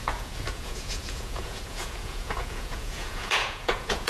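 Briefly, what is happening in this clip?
Light rustling and small clicks as the padded liner is worked out of a Shoei Neotec helmet.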